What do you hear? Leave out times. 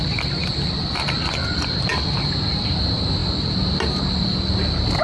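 A steady, high-pitched insect drone, with a couple of sharp metal clinks as tongs lift the cooked mantis shrimp from a steel wok onto a plate.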